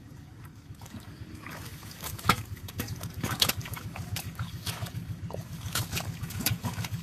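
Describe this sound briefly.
Hands sloshing and squelching through shallow muddy water while grabbing fish, with frequent sharp splashes and slaps.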